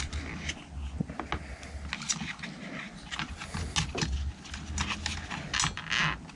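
Small clicks and scrapes of a flathead screwdriver prying the rubber fuel-line grommet out of a Stihl FS 55 R string trimmer's plastic fuel tank, with a couple of sharper clicks near the end.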